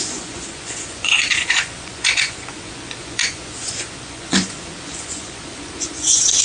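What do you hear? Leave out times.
Small plastic toy pieces handled: light clicks, taps and rustles as a miniature toy juicer's clear plastic jar is taken off its base and turned in the hands.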